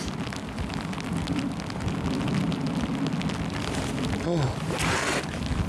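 Wind buffeting the microphone outdoors: a steady low rumble with faint crackling, broken by a brief voice-like sound just under four and a half seconds in and a short hissing gust right after it.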